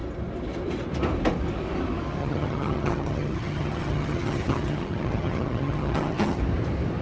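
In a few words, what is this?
train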